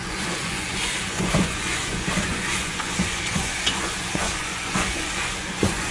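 Wooden spoon stirring a thick pot of eru, a leafy stew in palm oil, knocking and scraping against the metal pot about twice a second over a steady hiss.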